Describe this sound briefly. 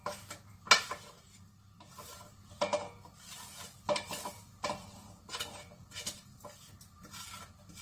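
A plastic spoon scraping and tapping against a plastic plate and the rim of a steel mixer-grinder jar as grated coconut, spice powder and garlic are pushed into the jar. Irregular light clicks and short scrapes.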